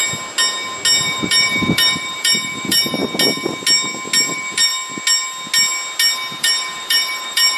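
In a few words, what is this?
level crossing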